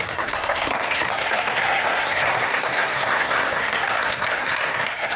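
Congregation applauding, a steady sustained round of clapping.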